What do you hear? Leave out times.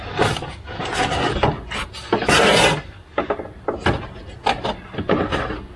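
Hands working on parts in a pickup's front end: irregular knocks and clatter, with short bursts of scraping and rustling a few times.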